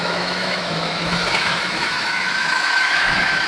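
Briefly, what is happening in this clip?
Model railway train running on the layout track.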